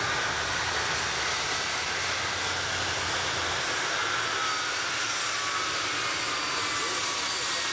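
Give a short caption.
Handley Page Victor's four Rolls-Royce Conway turbofan engines running as the bomber taxis.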